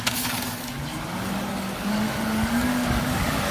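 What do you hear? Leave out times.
Freightliner M2106 garbage truck's diesel engine rising in pitch as it pulls ahead.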